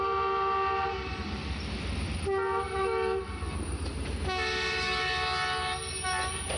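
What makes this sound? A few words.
train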